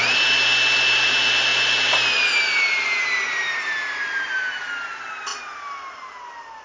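SawStop CNS175 contractor table saw's 1¾ hp motor and blade starting at the pull of the paddle switch: a whine rises within a fraction of a second and runs steady with a low hum for about two seconds. The saw is then switched off and the blade winds down with a slowly falling whine. A sharp click comes about two-thirds of the way through.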